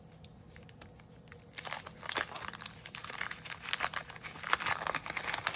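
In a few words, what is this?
wax paper wrapper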